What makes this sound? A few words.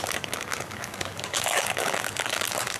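plastic wrapper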